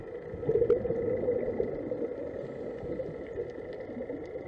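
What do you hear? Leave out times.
Underwater sound heard through a diving camera's housing: a steady hum.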